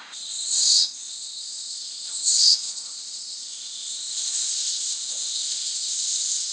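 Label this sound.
insects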